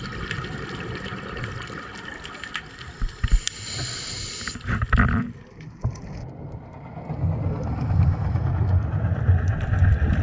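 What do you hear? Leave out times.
Underwater sound picked up by a dive camera: a steady crackle of many sharp clicks.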